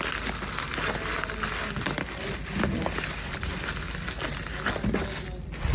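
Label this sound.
plastic wrapping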